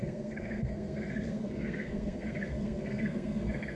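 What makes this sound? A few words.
insect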